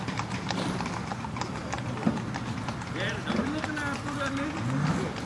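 Hooves of a gaited Tennessee Walking Horse striking a paved lane in rapid, even hoofbeats. People's voices join from about two and a half seconds in.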